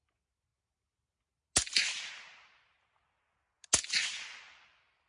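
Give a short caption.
Integrally suppressed 300 Blackout AR-15 firing five unevenly spaced shots of 150-grain supersonic ammunition.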